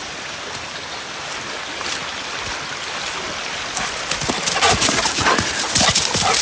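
Footsteps crunching through dry leaf litter and twigs on a forest floor. They start faint and grow louder about halfway through, becoming a run of sharp, irregular crunches and clicks.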